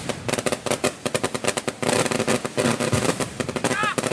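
A string of firecrackers going off in a rapid, irregular crackle of many small bangs.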